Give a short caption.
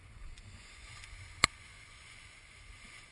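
Wind buffeting the microphone, with the rustle of a paraglider wing's fabric as it is pulled up off the ground into the wind.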